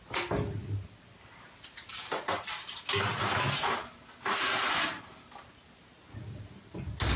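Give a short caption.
A kitchen oven door is opened and a metal baking pan is slid onto the oven rack with metallic clatters and scraping.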